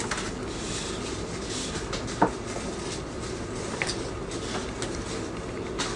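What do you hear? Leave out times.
A sheet of manga screentone being handled and slid over manuscript paper: irregular soft rustling of plastic film on paper.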